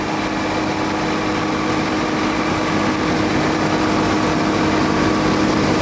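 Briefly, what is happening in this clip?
Combine harvester running loud and steady, a rushing machine noise over the engine.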